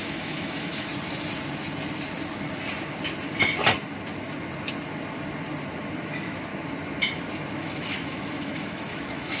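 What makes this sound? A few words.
cooking utensil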